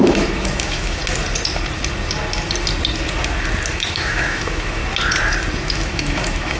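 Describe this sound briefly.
A bread slice frying in shallow oil in a pan: faint steady sizzling with scattered small pops and crackles.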